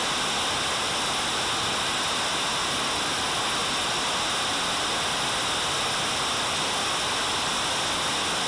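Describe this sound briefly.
Model jet turbine (JetCat) running steadily in flight, heard from a camera mounted just behind its exhaust nozzle. A loud, continuous rush of exhaust and airflow with a faint steady high whine.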